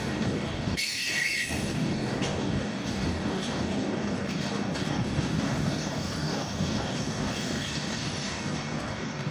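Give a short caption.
Freight train cars rolling past.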